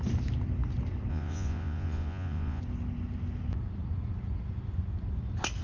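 A golf club striking the ball on a tee shot: one sharp crack near the end, over a steady low outdoor rumble.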